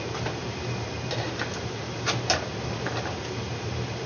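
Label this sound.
hand tools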